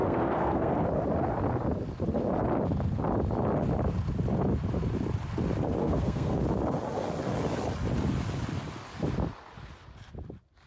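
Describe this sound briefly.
Wind rushing over a phone's microphone while skiing downhill, mixed with the sound of skis sliding on snow.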